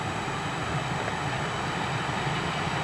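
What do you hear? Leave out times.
Diesel locomotive hauling a freight train, its engine giving a steady low rumble that holds at an even level throughout.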